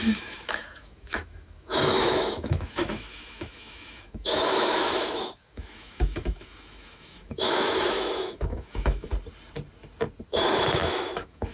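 A person blowing up a balloon by mouth: four long breaths pushed into it, about one every three seconds, with faint clicks in between.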